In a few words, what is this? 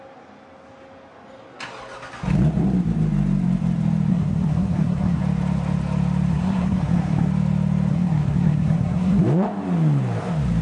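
car engine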